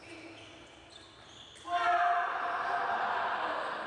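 Badminton rally in a large, echoing hall: a few racket hits on the shuttlecock, then, about two seconds in, loud shouting voices.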